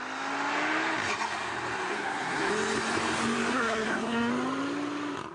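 A MK7 Golf R fitted with an Audi RS3 turbocharged five-cylinder engine accelerating past. Its engine note climbs, dips and climbs again under loud exhaust and tyre noise, then falls away near the end.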